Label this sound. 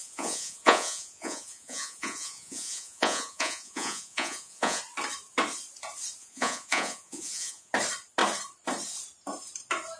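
spatula in pan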